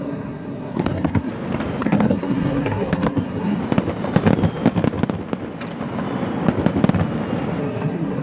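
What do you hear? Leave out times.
Aerial fireworks shells launching and bursting in quick, irregular succession: repeated sharp bangs over a steady rumble of further, fainter reports, with faint whistles between them.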